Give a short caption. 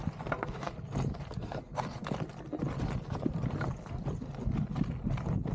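Polygon Siskiu mountain bike clattering over loose rock, with irregular knocks and rattles of the bike and tyres on stones.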